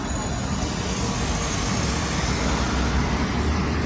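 Steady low rumble of outdoor background noise, with no single distinct event.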